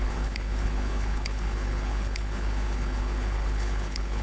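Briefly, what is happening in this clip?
Steady low electrical hum and hiss.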